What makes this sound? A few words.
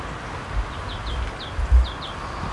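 birds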